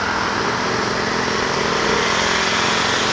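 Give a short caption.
Motorcycle engine running steadily as the bike rides along a city road, mixed with wind and road noise on the bike-mounted microphone.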